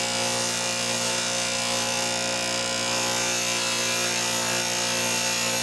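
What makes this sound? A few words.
bench grinder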